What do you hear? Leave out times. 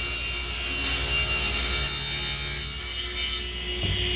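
Table saw ripping an alder board, the blade cutting steadily.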